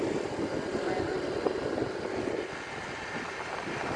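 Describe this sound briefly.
Motor scooter engine running steadily while riding, with wind noise on the microphone.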